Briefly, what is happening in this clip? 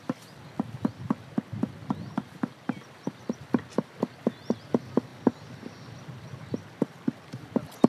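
Heavy cleaver chopping chicken into keema on a wooden log.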